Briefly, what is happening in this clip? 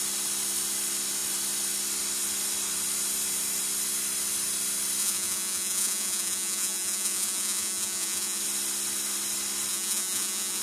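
Pressure washer running steadily, its motor and pump humming under the hiss of the spray jet striking wet concrete.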